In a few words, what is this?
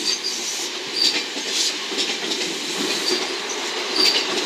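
train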